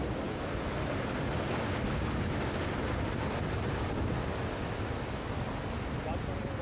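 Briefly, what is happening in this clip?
Water of the Fountains of Bellagio's jets falling back into the lake as the jets die down: a steady rushing hiss of spray and splashing that slowly eases.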